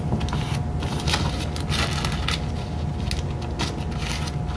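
Stack of tissue paper rustling and crinkling faintly as it is accordion-folded and each fold is pressed down with the fingertips, in irregular soft crackles.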